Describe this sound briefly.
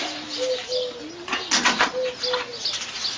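Mechanical clicks and clunks from a Pioneer CT-F900 cassette deck's transport and eject mechanism as a tape is taken out and another cassette loaded.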